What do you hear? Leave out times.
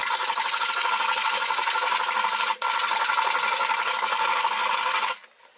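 Small brass finger plane shaving the carved surface of a violin plate in rapid short strokes.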